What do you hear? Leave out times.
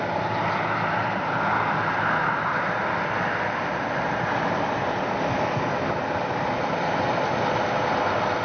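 Semi tractor-trailers' diesel engines running as the rigs pull slowly past, a loud, steady engine and rolling noise.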